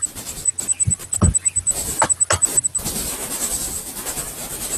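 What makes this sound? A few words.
clicks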